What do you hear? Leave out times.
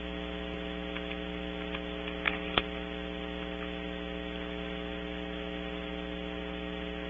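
Steady electrical mains hum at a very low level.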